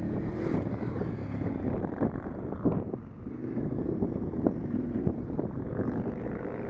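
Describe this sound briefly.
Motorcycle engine running under way, its note rising and falling with the throttle.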